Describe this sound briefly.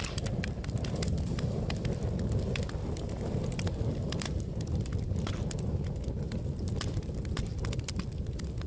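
Wood campfire burning.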